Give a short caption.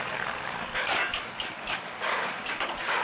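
Narrow-gauge steam train passing close by, its wheels clicking and knocking over rail joints and points.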